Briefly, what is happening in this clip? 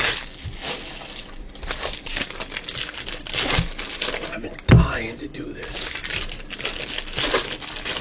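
Foil trading-card pack wrappers being torn open and crinkled by gloved hands, a steady crackling rustle.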